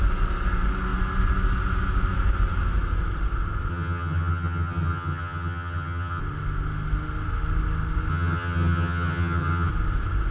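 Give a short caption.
Snowmobile engine running steadily at cruising speed on a groomed trail.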